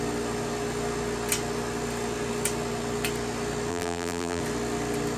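Gold Medal Econo Floss cotton candy machine running: a steady motor hum from the spinner head as it throws out floss, with a few sharp ticks.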